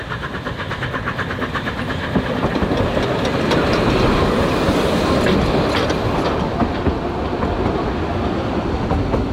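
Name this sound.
steam train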